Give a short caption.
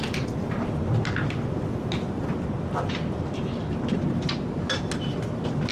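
Hushed room with scattered small clicks, taps and rustles of people handling small objects such as pens, cards and things on a lectern.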